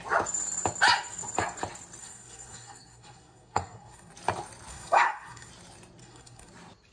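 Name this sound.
dog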